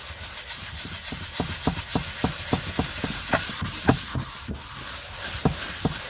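A hand buffing wax into the wooden lid of a marquetry box, a steady rubbing of cloth and glove on the finished wood. Through the middle the strokes come with soft taps about three a second, then thin out near the end.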